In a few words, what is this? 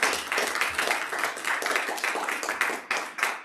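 applause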